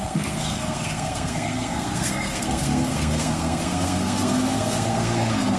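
A motor engine running steadily, its low hum growing louder from about three seconds in and shifting pitch near the end, with a few faint high chirps early on.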